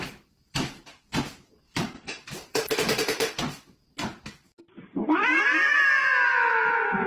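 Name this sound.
cat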